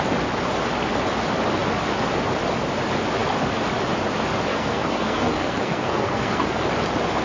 福興村, Ji'an Township - Streams
Streams of sound, Very Hot weather
Zoom H2n MS+XY